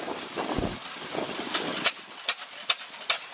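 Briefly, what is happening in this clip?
Hit-and-miss gas engine running a belt-driven centrifugal water pump.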